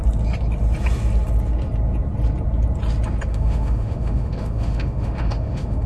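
A person biting into and chewing a soft carne asada street taco dressed with salsa: quiet, irregular wet chewing clicks over a steady low background rumble.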